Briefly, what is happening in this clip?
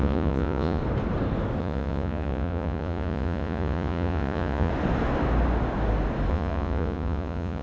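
Loud, steady rumble of passing vehicles, swelling several times as vehicles go by.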